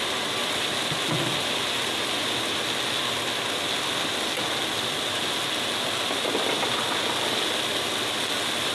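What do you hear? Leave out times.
Duck breasts sizzling skin side down in a cast iron skillet as their fat starts to render.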